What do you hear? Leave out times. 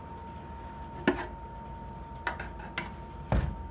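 Red end cover of a Central Machinery 7x10 mini lathe being unclipped and lifted off the change-gear train: a few light clicks and knocks.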